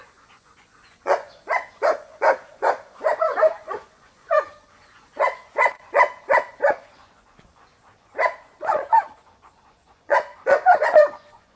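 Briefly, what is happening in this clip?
Several kennelled German Shepherds barking.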